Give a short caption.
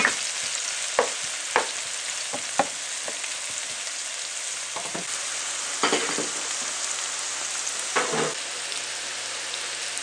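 Chopped onion, scallions, tomato and garlic sizzling steadily in hot oil in a frying pan, with a spatula knocking and scraping against the pan now and then as it is stirred.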